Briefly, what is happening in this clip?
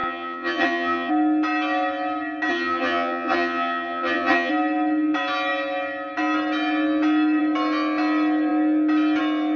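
Plenum of the church's five swinging bronze bells rung together in retrograde swing, heard at close range inside the belfry.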